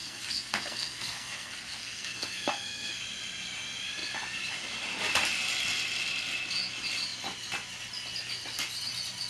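Battery-powered toy Thomas train running on plastic track, its small motor giving a steady high whine that grows louder in the middle, with a sharp click every second or two.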